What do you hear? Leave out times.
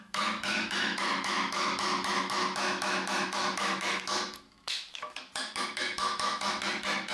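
Wood chisel being struck in rapid, even blows, cutting into a hackberry bow stave clamped in a steel vise.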